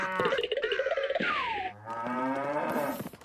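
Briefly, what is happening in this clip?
Cow mooing.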